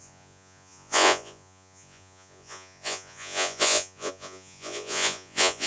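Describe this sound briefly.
Plastic parts of an electric egg cooker, its egg trays and clear dome lid, knocking and clattering as they are handled, lifted off and set down. There are about five sharp knocks with lighter clicks between them.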